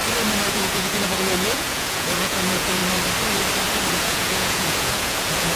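FM radio receiving a weak, distant sporadic-E signal from Viti FM on 92.2 MHz: steady heavy hiss with a faint voice just audible underneath, the signal barely above the noise.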